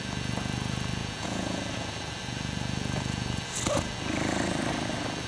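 Ragdoll cat purring close up, the rumble swelling and easing with each breath about once a second. A brief click about three and a half seconds in.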